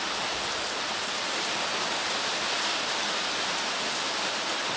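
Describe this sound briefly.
Steady rain falling, an even hiss of many drops.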